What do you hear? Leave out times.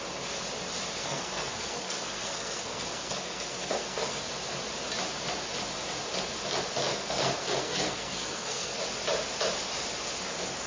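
Beef strips sizzling steadily in a hot skillet on a gas stove.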